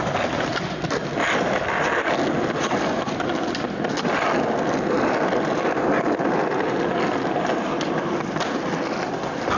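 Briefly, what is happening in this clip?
Skateboard wheels rolling loudly over rough pavement, with scattered sharp knocks of the board against the ground and curb.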